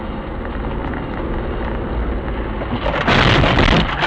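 Dashcam recording of a car driving: steady, loud road and engine rumble. About three seconds in, a louder, rough burst of noise lasting about a second rises over it.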